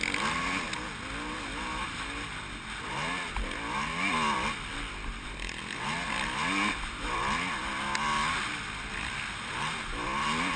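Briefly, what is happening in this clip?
On-board sound of an Aprilia SXV supermoto's V-twin engine at race pace, revving up and dropping back again and again as the rider accelerates and shuts off for turns.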